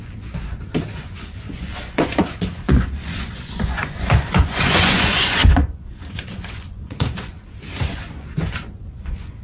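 White plastic stacking storage baskets being handled and set on a wooden shelf: a few light plastic knocks, then a scraping slide about four and a half seconds in that ends in a solid thump as the unit is pushed into place, followed by a few faint clicks.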